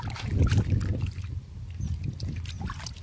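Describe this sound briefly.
Water sloshing and splashing in a metal basin as hands rub and wash pieces of raw stingray.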